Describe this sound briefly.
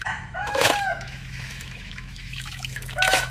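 Roosters crowing, about three drawn-out crows each ending in a long falling note, with a short call in between.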